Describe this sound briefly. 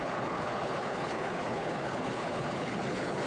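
Keihan 2400-series electric train running into an underground station through the tunnel: a loud, steady rumble of wheels and motors, with a faint held hum, echoing off the concrete.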